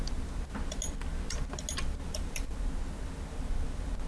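Computer mouse clicking: about eight short, quick clicks in the first two and a half seconds, over a faint low hum.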